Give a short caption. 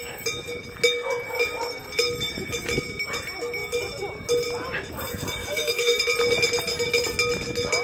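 Several metal bells ringing and jangling continuously, in a steady mix of tones, with footsteps on the road and a few voices in the background.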